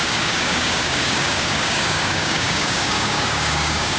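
Steady city traffic and road noise with a low engine rumble, heard from a moving vehicle, with tyres hissing on wet pavement.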